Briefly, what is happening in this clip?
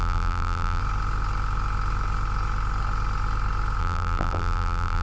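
Hobby airbrush compressor running steadily with a low hum and a constant whine, with short hisses of air from the airbrush now and then as a gloss coat is sprayed.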